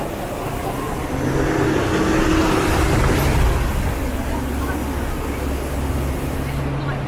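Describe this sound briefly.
Street traffic: a vehicle passes.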